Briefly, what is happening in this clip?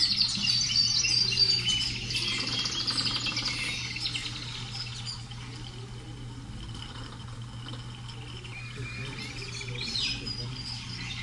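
Birdsong.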